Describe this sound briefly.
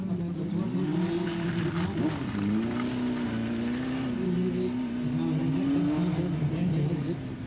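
A lightweight open-wheeled Seven-style sports car's engine revving hard up and down, over and over, as it is driven through a tight cone slalom. Its pitch climbs and falls with each burst of throttle and lift between the gates.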